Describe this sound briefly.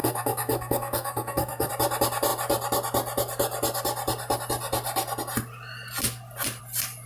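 Abrasive paper rubbed by hand back and forth over a pocketknife's metal bolster, a faint scratchy rubbing.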